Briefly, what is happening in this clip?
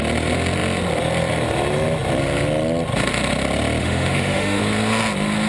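Supermoto racing motorcycle engine heard from the bike itself, revving up hard and dropping back again and again as it accelerates out of corners and backs off into them, over a constant rushing noise.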